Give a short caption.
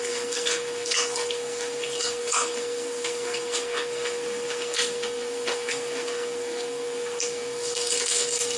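Popeyes fried chicken being eaten: scattered crunches of the crispy breading and chewing.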